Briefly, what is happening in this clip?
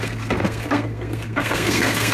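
Plastic wrapping and packing material crinkling and rustling as parts are pulled out of a cardboard kit box.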